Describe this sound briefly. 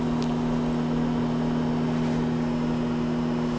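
Over-the-range microwave oven running with a steady hum, heating a cup of butter to melt it.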